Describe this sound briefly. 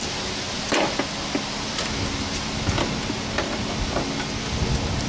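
Sharp plastic clicks and taps from tools and gloved hands working at a car's plastic tail-light housing.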